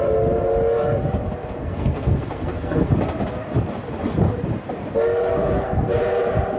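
C11 steam locomotive's whistle sounding two blasts about five seconds apart, the second longer, over the rumble and clickety-clack of the coach wheels on the rail joints.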